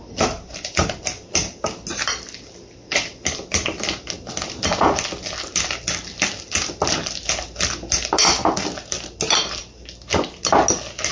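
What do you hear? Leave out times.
Metal fork mashing overripe plantains in a glass bowl.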